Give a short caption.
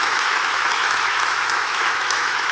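Church congregation applauding.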